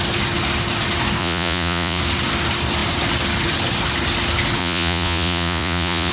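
Steady outdoor background noise: an even hiss like light rain, with a faint steady hum underneath.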